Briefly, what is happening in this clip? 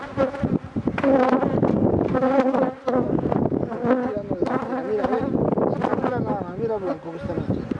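Honeybees buzzing loudly and continuously close to the microphone at an opened hive, the pitch of the buzz wandering up and down as individual bees come and go.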